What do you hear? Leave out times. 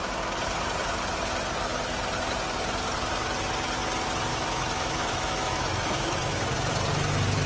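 Turbo-intercooled diesel engine of a Mitsubishi Colt Diesel truck idling steadily, with a diesel knock.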